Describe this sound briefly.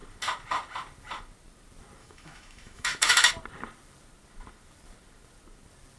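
Short clusters of sharp knocks and clatter inside a small wooden building.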